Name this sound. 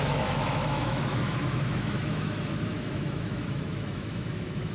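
rumble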